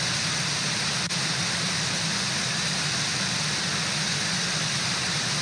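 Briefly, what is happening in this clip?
Brooks Falls, a low river waterfall, pouring steadily into the rapids below: an even, unbroken rush of water.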